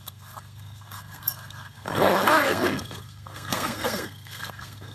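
Zipper on a nylon tent fly being pulled open by hand, in two rasping pulls about two and four seconds in.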